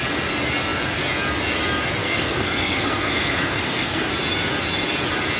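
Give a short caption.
Steady workshop machinery noise, loud and even with no pauses.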